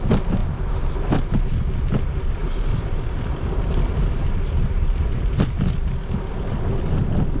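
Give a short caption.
Bicycle ridden along a trail: a steady low rumble of tyres and wind on the microphone.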